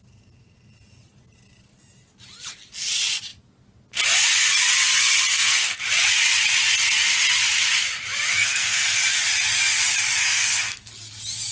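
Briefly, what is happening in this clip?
Small electric servo motors of a 3D-printed legged robot running as its legs and long neck move.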